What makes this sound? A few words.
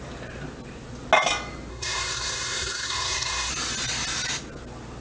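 aerosol spray can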